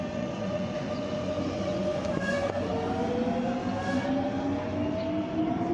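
Madrid Metro electric train pulling out of a station, its motors giving a whine that rises steadily in pitch as it accelerates over a steady rumble of wheels on rail.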